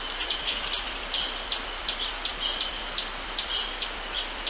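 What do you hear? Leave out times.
Outdoor ambience at a bird feeder.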